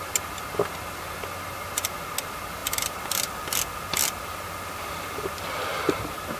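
A string of small, sharp metallic clicks from handling a Pietta 1851 Navy cap-and-ball revolver, bunched in the middle. A single heavy thump near the end is the loudest sound.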